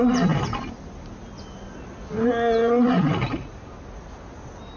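Lioness roaring: two long calls about two seconds apart, each dropping in pitch as it ends.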